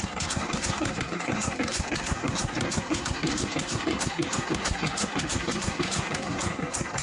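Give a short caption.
Two-wheel power tiller's single-cylinder diesel engine running steadily, with a fast, even beat of firing strokes and no stalls or pauses.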